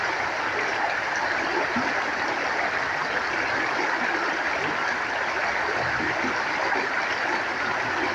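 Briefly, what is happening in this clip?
Shallow forest stream running over stones and a small drop, a steady, even rush of water.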